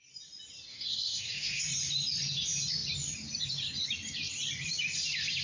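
A dense chorus of small birds chirping and twittering, starting about half a second in, over a faint low hum.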